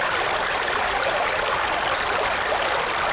Malá Hraštice, Malá Hraštice, Czechia - Forest brook in spring
Voznický potok zurčing, birds singing on a sunny April day.
Recorded with Zoom H2n, 2CH, deadcat.